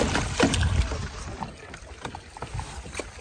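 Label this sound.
kayak splash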